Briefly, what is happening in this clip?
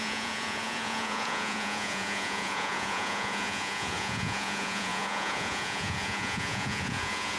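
Steady mechanical hum from an unseen motor.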